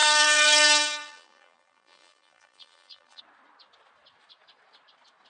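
A horn sounds once, a loud steady single note for about a second and a half that then fades away. Afterwards there are only faint quick ticks.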